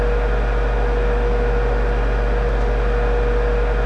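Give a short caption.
Steady machine hum with a constant mid-pitched tone over a low electrical hum.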